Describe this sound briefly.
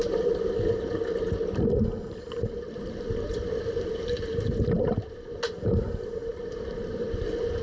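Underwater sound in a swimming pool, picked up by a submerged camera: a steady, muffled hum with bubbling and about ten irregular dull knocks as finned swimmers splash and struggle nearby.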